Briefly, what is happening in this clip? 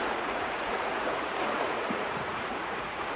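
Dunajec River water rushing and rippling over shallows past rocks.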